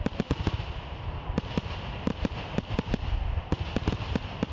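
Aerial fireworks display: a rapid, irregular string of sharp bangs and cracks, about four a second, over a continuous low rumble of bursting shells.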